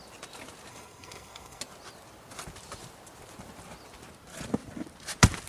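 Scattered light clicks and knocks of split firewood being handled. About five seconds in comes one sharp, much louder knock of a log against stacked wood.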